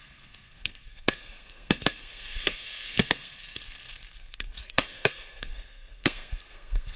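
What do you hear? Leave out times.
Display fireworks going off.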